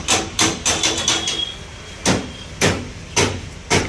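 Sharp knocks: a quick run of about six in the first second and a half, then single blows at a steady beat of about two a second.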